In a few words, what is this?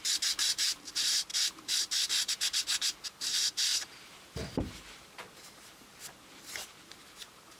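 sandpaper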